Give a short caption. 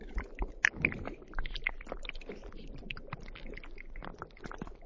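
Slime being squished and kneaded close to the microphone: an unbroken stream of wet squelches, pops and small clicks.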